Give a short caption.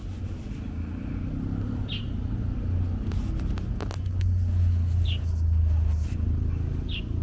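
A steady low rumble.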